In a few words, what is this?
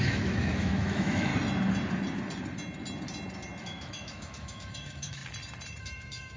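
freight train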